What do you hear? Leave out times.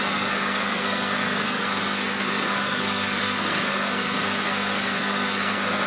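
Aquarium pump running: a steady electrical hum under an even hiss of moving water, unchanging throughout.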